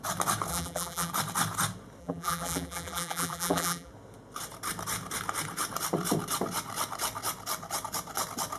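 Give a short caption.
Carrot being grated on the coarse holes of a flat metal hand grater: rapid rasping strokes in four runs, with short pauses between them.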